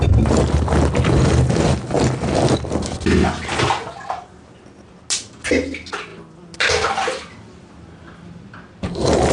Επαρ.Οδ. Τριαντάρου-Φαλατάδου, Τήνος, Ελλάδα - Debris of old aqueduct
Debris recording at the place of the old aqueduct by the the soundscape team of E.K.P.A. university for for KINONO Tinos Art Gathering.
Recording Equipment: Ζoom Η2Ν